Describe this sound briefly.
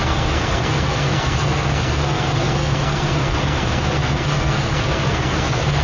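Twin outboard motors running steadily under way, a low even hum with the rush of wind and water over the boat.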